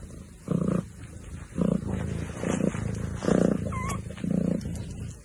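Domestic cat purring, the purr swelling and fading in a regular rhythm about once a second with each breath. A faint short squeak comes about four seconds in.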